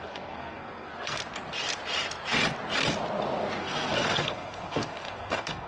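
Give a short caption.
Ratchet wrench clicking, mixed with metal-on-metal clinks and short scrapes, as nuts are run onto the outboard motor's mounting bolts.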